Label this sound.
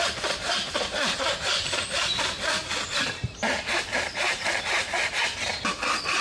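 hand saw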